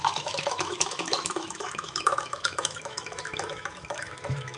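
Water running from a tap and splashing, with many small irregular splashes and drips.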